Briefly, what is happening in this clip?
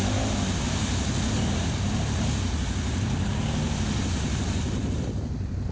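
ATV engines running, the pitch rising and falling over and over as the throttle is worked, over a steady rush of noise.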